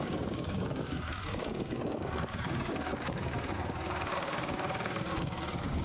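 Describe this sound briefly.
A boat's engine running steadily under way.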